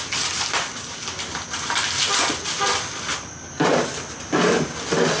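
Plastic wrapping and packing paper rustling and crinkling as items are unwrapped and pulled from a cardboard box, with a few short vocal sounds from a person in the last two seconds.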